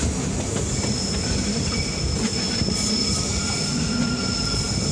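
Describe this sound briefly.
Bernina Express train running on the rails, heard from on board: a steady rolling rumble with a few sharp clicks.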